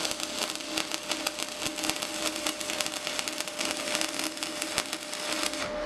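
Stick-welding arc of a 6013 general-purpose electrode on mild steel plate, a dense steady crackle and sizzle that cuts off near the end as the arc is broken.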